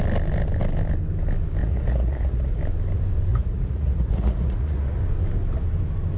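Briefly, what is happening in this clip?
Electric scooter rolling over brick paving: a steady low rumble from its small wheels, with irregular rattles and clicks as it crosses the joints between the bricks.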